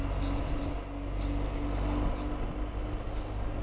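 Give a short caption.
BMW R1200GS flat-twin engine and wind noise riding at highway speed, a steady low rumble.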